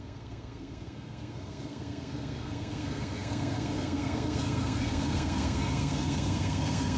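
Diesel-electric freight locomotives approaching a grade crossing, their engine rumble growing steadily louder as they near.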